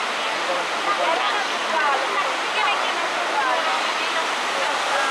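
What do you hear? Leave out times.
Steady rush of a small waterfall and the stream pool below it, with small irregular splashes over the constant noise.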